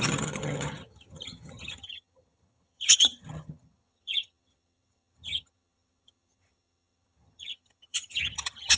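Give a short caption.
Pet budgerigars chirping in short, scattered high calls.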